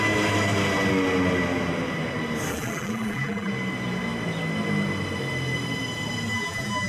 Trains passing by, voice announcements.
Tech Note : Ambeo Smart Headset binaural → iPhone, listen with headphones.